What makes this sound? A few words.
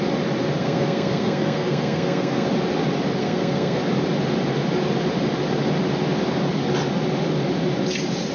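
torch; hammer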